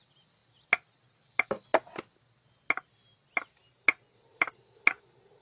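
Hard-soled footsteps on a wooden floor, a dozen sharp steps settling into a walking pace of about two a second. Faint cricket chirping runs underneath.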